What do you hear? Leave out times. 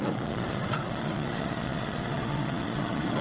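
Volvo MCT125C compact track loader's diesel engine running as the machine drives and turns on its rubber tracks, the engine note rising and falling a little as it moves.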